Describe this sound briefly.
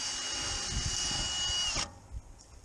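Cordless drill mounted in a StrongArm magnetic drill base, drilling into the steel side of a gun safe under steady load.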